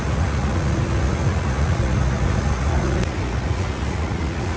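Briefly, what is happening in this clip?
Steady low rumble and hum of bakery machinery running, with an even hiss above it.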